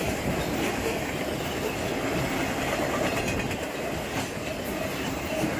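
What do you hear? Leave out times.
Freight train cars rolling past at close range: a steady rumble of steel wheels on rail with clickety-clack over the rail joints.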